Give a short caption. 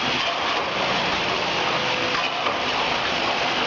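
Two-head twist-off (ROPP) capping machine for aluminium caps running.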